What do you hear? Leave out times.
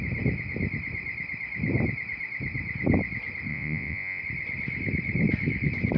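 Irregular low rumbling gusts on the microphone, over a steady high warbling tone.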